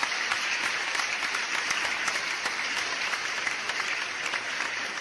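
A strong jet of water sprayed onto plastic toys on wet grass: a loud, steady hiss of spray with many small spattering ticks as the water strikes the toys.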